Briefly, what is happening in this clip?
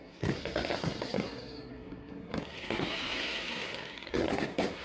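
Fireworks and firecrackers going off all around: a steady run of sharp bangs and pops.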